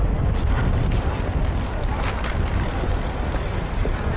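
Wind buffeting the microphone of a helmet-mounted action camera on a moving bicycle: a steady low rumble.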